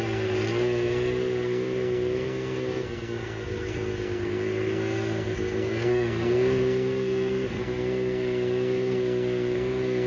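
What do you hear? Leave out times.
Off-road vehicle engines running at a steady mid throttle, the pitch rising and falling a little with the throttle.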